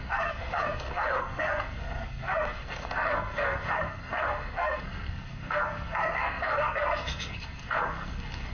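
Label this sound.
dog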